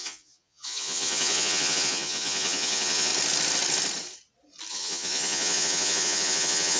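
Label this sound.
sewing machine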